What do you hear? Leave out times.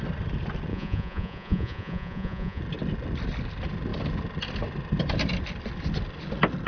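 Steady low rumble of wind and water around a small boat at sea, with scattered light knocks and clicks.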